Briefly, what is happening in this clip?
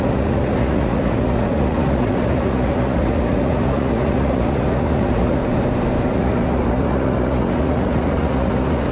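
Semi-trailer truck's diesel engine and tyres, a steady drone with an even engine hum while cruising at constant speed.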